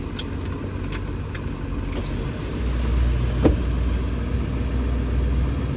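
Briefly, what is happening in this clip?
Duramax turbo-diesel with a 4-inch exhaust, heard inside the cab: a steady low drone from the engine and exhaust that gets louder over the stretch as its pitch shifts, with a few sharp clicks.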